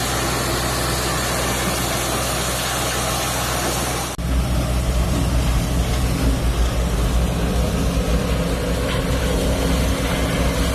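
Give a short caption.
Old tractor-driven corn sheller running steadily, threshing ears of corn, over the steady drone of the tractor engine.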